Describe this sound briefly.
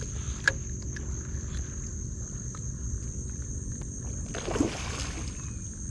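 Outdoor water-side ambience.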